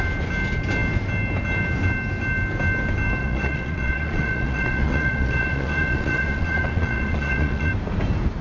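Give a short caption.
Freight train of covered hopper cars rolling past a grade crossing, a steady low rumble and clatter of wheels on rail.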